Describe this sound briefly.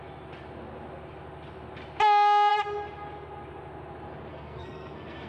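Victorian Railways 63RM diesel-electric rail motor, powered by twin Detroit Diesel 6-71 engines, running steadily as it approaches.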